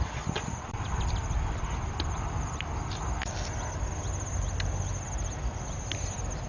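Insects trilling steadily at a high pitch, with scattered faint clicks and a low rumble beneath.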